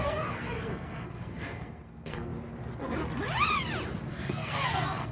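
Zipper on a van's mesh door screen being run by hand, in three long strokes that rise and fall in pitch: one at the start and two more in the second half.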